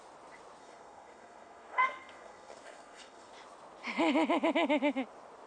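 A dog playing: a single short yelp about one and a half seconds in, then a quick run of about nine yapping barks a little past three and a half seconds in, the loudest part.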